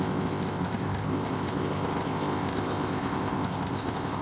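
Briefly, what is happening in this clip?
The four Wright R-3350 radial piston engines of the B-29 Superfortress "Doc" running with a steady propeller drone as the bomber lands and rolls out.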